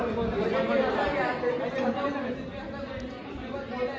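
A group of young men chattering, many voices talking over one another with no single clear speaker.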